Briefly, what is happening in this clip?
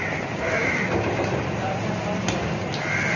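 Crows cawing in a series of short calls, some in pairs, over the steady sizzle of puris frying in hot ghee in a steel kadhai.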